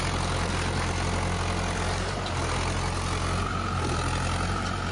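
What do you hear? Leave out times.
Tractor diesel engine running continuously with a deep, steady low note.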